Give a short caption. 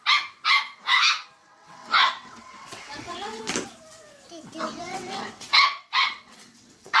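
Small dog barking repeatedly, short sharp barks in quick runs of two to four, with a young child's voice between them.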